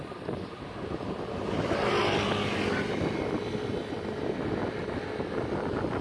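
Steady drone of a moving vehicle with wind rushing on the microphone. The noise swells into a louder rush about two seconds in.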